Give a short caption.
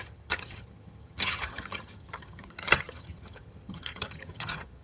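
Clear zip-lock plastic bags holding agarwood chips crinkling as they are handled.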